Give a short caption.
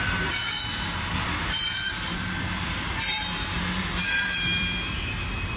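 Heavy-load freight cars rolling slowly past on multi-axle trucks, wheels squealing on and off over a steady low rumble.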